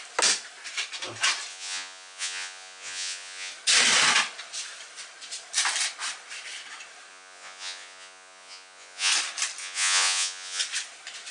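Bacon strips frying in a pan, the fat crackling and spitting in irregular pops, with a louder burst about three and a half seconds in.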